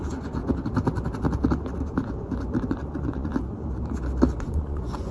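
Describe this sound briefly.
Cotton swab scrubbing the tarnished brass hardware of a leather handbag.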